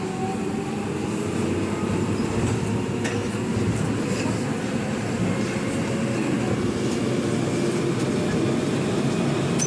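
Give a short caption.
GTO-thyristor VVVF inverter and traction motors of a Hyundai Precision-built subway EMU under power on the DC overhead supply, over the rumble of the wheels on the rails.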